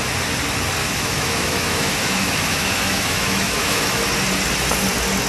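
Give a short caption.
Chrysler 2.7-litre DOHC 24-valve V6 idling steadily.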